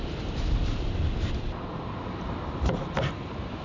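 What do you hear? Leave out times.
Steady low rumble of road traffic and wind.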